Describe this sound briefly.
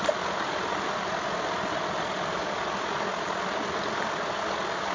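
Shallow stream flowing over stones and sand, a steady, even rush of water.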